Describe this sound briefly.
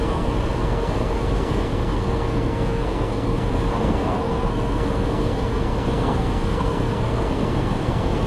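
Suzuki Burgman 125 scooter cruising steadily at road speed: wind rushing over the microphone with the engine droning underneath and a steady hum.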